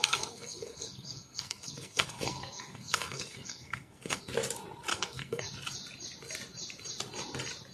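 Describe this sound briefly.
A knife blade carving a block of re-molded soap pressed together from soap chips, making a dense run of crisp, crunchy crackles as chunks and flakes break off. The crackling is irregular, with brief pauses between cuts.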